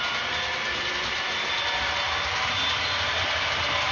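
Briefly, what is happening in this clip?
H0-scale model train running along the layout: the steady whir of the locomotive's motor and its wheels rolling on the track, slowly getting louder.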